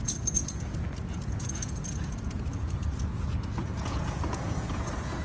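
Metal jingling, a short cluster of light clinks about half a second in, over a steady low rumble.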